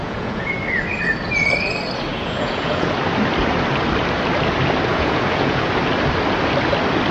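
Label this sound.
outdoor ambience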